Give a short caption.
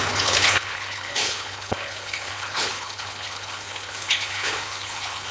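Aval (poha) murukku spirals deep-frying in hot oil in a nonstick pan: a steady sizzle.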